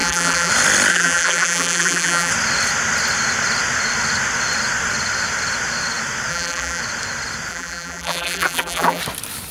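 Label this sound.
cricket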